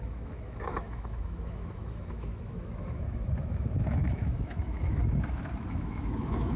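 Skateboard wheels rolling on a concrete skatepark surface, a steady low rumble with a few short clacks.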